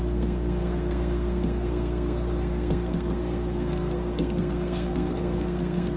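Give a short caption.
Everyman Grafton mechanical pencil writing on paper: faint lead scratching with small scattered ticks as letters are formed, over a steady low hum.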